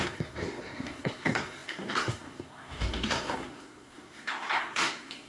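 A house door being opened as someone comes in: scattered knocks, clicks and rustles, with a dull thump about two and a half seconds in.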